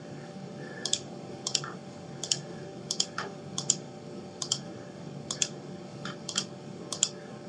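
Computer mouse button clicking: a dozen or so faint single clicks at uneven intervals, roughly half a second apart, over near-silent room tone.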